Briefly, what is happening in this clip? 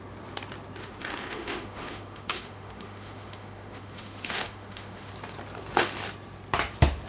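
Plastic shrink wrap on a Blu-ray case crinkling and tearing in several short bursts with scattered clicks.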